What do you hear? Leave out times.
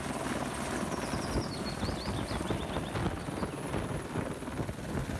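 Helicopter turbine and rotor at lift-off power as it rises into a hover, the rotor blades beating rapidly over a steady engine tone.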